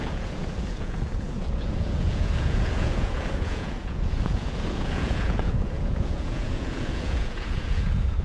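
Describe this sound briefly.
Wind rushing over the microphone of a skier moving downhill, with the skis hissing over the snow.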